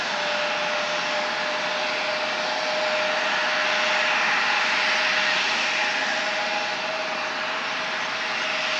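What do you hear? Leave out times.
Embraer E-Jet's twin GE CF34 turbofans running at idle.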